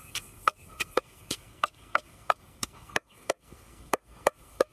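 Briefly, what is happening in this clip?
Wooden pestle pounding in a wooden mortar.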